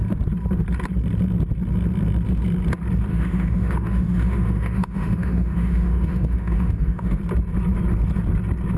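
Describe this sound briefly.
Mountain bike riding down a rough trail: a steady loud rumble of wind and ride noise on the body-worn camera's microphone, full of rapid rattles and knocks from the bike over the ground.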